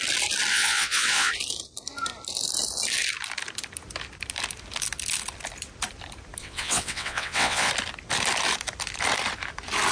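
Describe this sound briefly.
Plastic wrapper of a Maggi instant-noodle packet crinkling and tearing, and the dry noodle block crunching as it is broken into the pot, in irregular crackly snaps.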